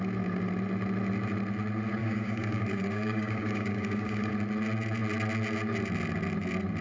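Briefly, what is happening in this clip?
Electric motors and propellers of a DJI F450 quadcopter humming steadily in flight, heard from its onboard camera.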